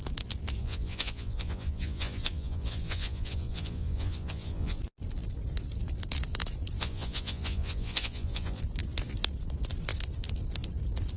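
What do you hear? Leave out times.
Wood fire crackling in a fireplace: irregular sharp pops and snaps over a steady low rumble of the flames.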